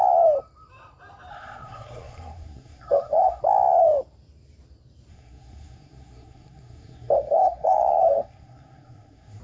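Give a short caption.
Spotted dove (tekukur) cooing.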